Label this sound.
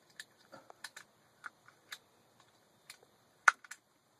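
pipe fittings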